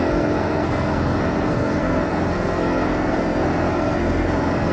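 Piper PA-28's piston engine and propeller running steadily at low power, heard from inside the cockpit while the plane rolls out on the runway after landing.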